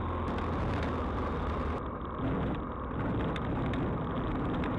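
Light aircraft's engine and airflow heard loud inside the cockpit on landing. The steady engine drone drops away about two seconds in as power comes off, then a run of short knocks and rattles follows as the plane comes down onto the grass strip.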